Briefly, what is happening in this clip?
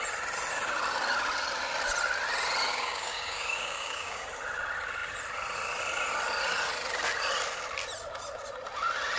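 3D-printed 1/10-scale Mk Ultra RC race buggy driving: its electric motor and 3D-printed spur and pinion gears whine, rising and falling in pitch again and again as it speeds up and slows down, over the noise of its tyres on the road.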